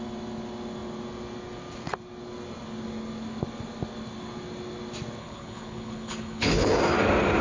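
Industrial machinery hum with a few sharp clicks, then about six and a half seconds in a Ross HDM 200 planetary mixer's 40 hp drive starts up, with a sudden, much louder mechanical running noise that carries on.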